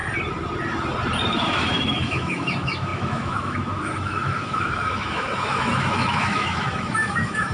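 Steady road traffic noise, with a few short high calls of caged white-rumped shamas (Bornean murai batu) over it about one and a half to two and a half seconds in.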